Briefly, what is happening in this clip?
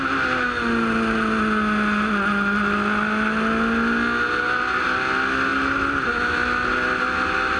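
Onboard sound of a Wolf GB08 sports prototype's Honda engine at racing speed.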